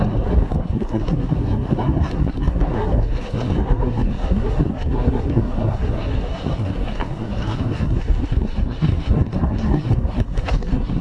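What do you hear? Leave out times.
Wind buffeting a chest-mounted GoPro's microphone as a mountain bike rolls along a bumpy dirt road. Under it are a steady tyre rumble and scattered small clicks and rattles from the bike.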